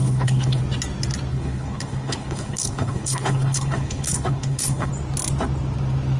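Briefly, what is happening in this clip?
Ratchet wrench clicking in short, irregular strokes as it tightens 10 mm screws on a tractor's throttle bracket.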